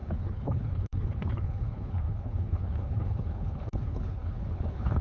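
Wind buffeting the microphone of a pole-mounted camera in paragliding flight: a steady, loud low rumble that cuts out for an instant twice.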